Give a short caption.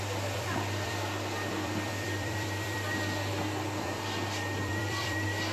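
Build-A-Bear stuffing machine's blower running steadily while the foot pedal is held down, blowing fluffy stuffing through the nozzle into a plush toy. It makes an even rush of air with a faint hum.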